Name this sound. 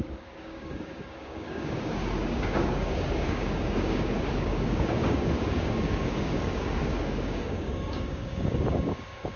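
ship machinery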